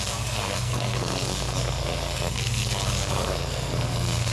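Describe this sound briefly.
Gas string trimmer (weed eater) idling.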